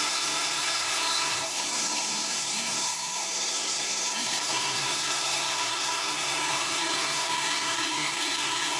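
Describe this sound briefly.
Homemade mini table saw, eight small 6-volt DC motors in series driving a homemade blade through gears, running with a steady high whine.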